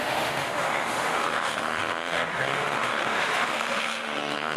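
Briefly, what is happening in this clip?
Racing quad (ATV) engines revving hard as the quads lap the motocross track, a continuous engine noise.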